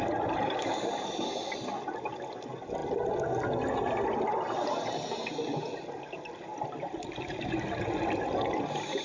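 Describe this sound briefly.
Scuba diver breathing through a regulator underwater: a short hiss on each inhale.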